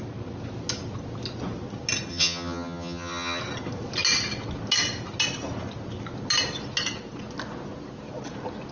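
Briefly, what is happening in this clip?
A spoon clinking and scraping against ceramic bowls while someone eats noodle soup, with short, sharp clinks at irregular intervals throughout.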